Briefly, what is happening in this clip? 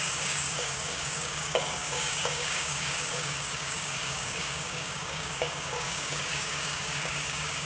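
Blended chilli paste and sliced shallots sizzling steadily in hot oil in a stainless steel wok, stirred and scraped with a wooden spatula. The spatula knocks briefly against the wok a few times.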